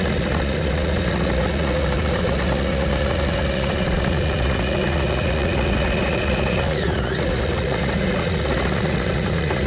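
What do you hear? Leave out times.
Motorcycle engine pulling away and accelerating through the gears: its pitch climbs slowly.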